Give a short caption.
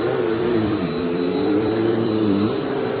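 Bissell PowerForce Helix Turbo Rewind upright vacuum running steadily with a thin high whine, its lower hum rising and falling in pitch as it is pushed back and forth over a shag rug.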